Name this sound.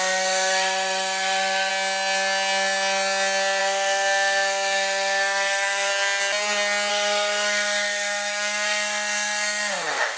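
sander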